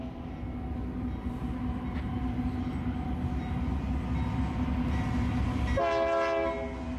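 Southern Pacific diesel locomotives approaching with a steady low rumble that slowly grows louder, sounding a multi-note air horn chord: a brief blast at the very start and a longer, louder one about five and a half seconds in.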